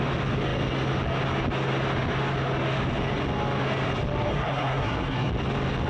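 Steady, unbroken drone of airport ramp machinery around a parked airliner, with a constant low hum underneath.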